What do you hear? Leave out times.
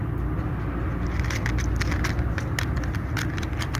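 Cat crunching dry kibble: short, sharp, irregular crunches in clusters, over a steady low rumble.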